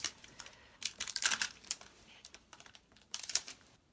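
Light clicks, taps and paper rustles from handling stamping supplies on a cutting mat: a card set down and a clear acrylic stamp block picked up. The taps come in small clusters, with a cluster about a second in and the sharpest tap near the end.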